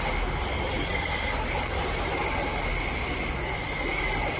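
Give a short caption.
Carpet pre-spray sprayer hissing steadily as pre-treatment solution is sprayed onto the carpet.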